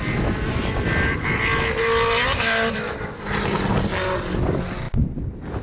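A hillclimb car's engine passing on the mountain road, its pitch gliding as it goes by, over heavy wind buffeting the microphone. About five seconds in the engine sound cuts off suddenly, leaving only the wind.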